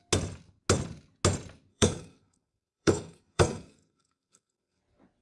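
A hammer tapping steel rivets into a rubber guide block, about seven sharp strikes with a bright metallic ring, roughly every half second with a short pause before the last two, stopping about three and a half seconds in.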